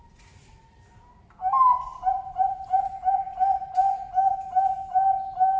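Male Bangkok perkutut (zebra dove) cooing: a loud first note about one and a half seconds in, then a quick run of short, even coos, about three a second, closing on a longer held note.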